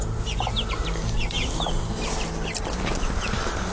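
Young chicks peeping in many short, high cheeps that slide downward, with an occasional lower cluck from their mother hen.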